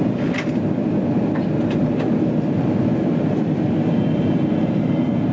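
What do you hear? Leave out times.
Steady cabin noise inside a Boeing 777-300ER on descent: a dense rushing of airflow with the hum of its GE90-115B jet engines.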